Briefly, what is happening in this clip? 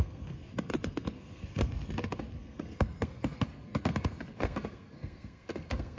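Aerial fireworks fired from a barge over water, bursting in rapid succession: dense volleys of sharp bangs and crackling.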